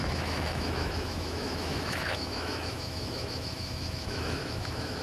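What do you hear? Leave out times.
Crickets chirping in the summer grass: a steady, fast, high-pitched pulsing trill. Three short clicks break in.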